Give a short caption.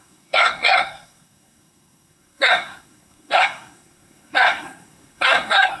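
Small dog barking over and over.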